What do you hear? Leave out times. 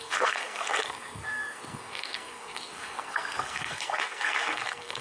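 Water splashing and sloshing in irregular bursts.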